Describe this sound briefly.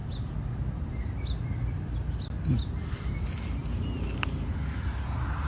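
Outdoor ambience.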